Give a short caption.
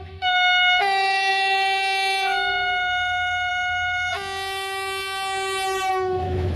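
Romanian CFR class 64 diesel-electric locomotive approaching with a low engine hum.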